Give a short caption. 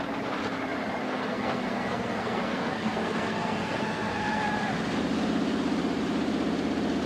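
Supercharged 468 cubic-inch big-block Chevy V8 in a flatbottom drag boat running on the water, its pitch shifting gently as the revs change.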